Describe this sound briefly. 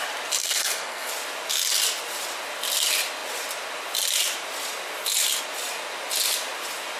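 Kitchen knife chopping celery on a plastic cutting board.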